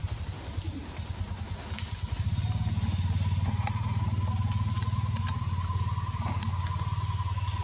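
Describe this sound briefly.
Insects droning steadily at two high pitches, over a low steady rumble.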